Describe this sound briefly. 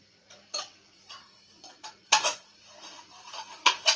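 A knife tip scraping and clicking against a tin can's metal lid as the slot in it is widened. The clicks come irregularly.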